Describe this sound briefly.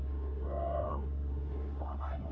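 Small outboard motor driving a Polycraft 300 Tuffy plastic boat at speed through choppy water: a steady low drone throughout, with indistinct voices calling out over it.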